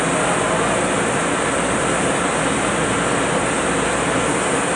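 Steady drilling-rig machinery noise on the drill floor: an even rush with a low hum underneath, unchanging throughout.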